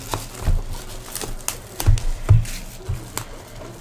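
Foil trading-card packs and cardboard hobby boxes being handled and set down on a table: a few soft thumps, with light taps and crinkling between them.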